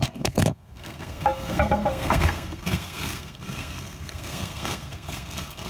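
An oil pan pickup tube set down with two sharp knocks, followed by steady crinkling and rustling of plastic packaging being handled.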